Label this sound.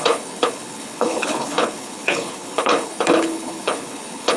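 spatula stirring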